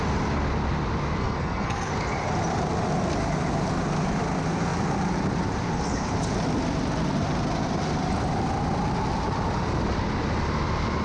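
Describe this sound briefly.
Racing go-kart heard onboard at speed, its motor's pitch rising and falling again and again through the corners over a steady rush of road and wind noise.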